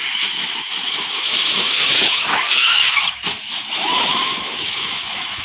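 ZD Racing ZMT-10 RC monster truck driving over grass and dry leaves: a rustling, hissing tyre noise, with short rising whines from its electric motor, the clearest about four seconds in.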